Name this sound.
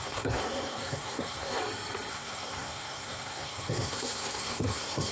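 water tap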